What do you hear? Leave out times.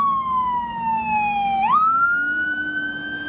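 Fire engine siren wailing.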